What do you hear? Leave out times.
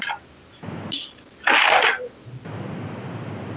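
A few faint, short clicks and rustles.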